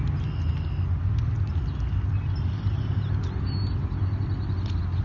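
Low rumble of wind and handling noise on a handheld phone's microphone, with scattered small clicks and a few brief high chirps.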